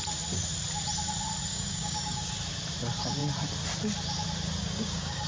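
Outdoor insect and bird chorus: a steady high insect buzz that stops about halfway, short rising chirps repeating every second or so, and a pulsing trill in short runs. A few sharp clicks, the loudest a little past the middle.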